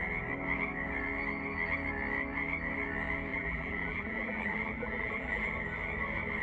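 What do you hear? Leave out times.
A dense chorus of small tree frogs calling, many overlapping croaks merging into one steady, rapidly pulsing band of sound.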